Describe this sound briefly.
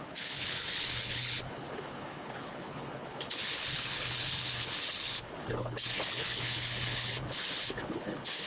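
TIG welding arc on aluminium body sheet.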